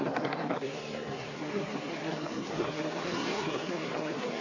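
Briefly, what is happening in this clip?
Motorcycle engine running while riding along a road, with wind buffeting the microphone.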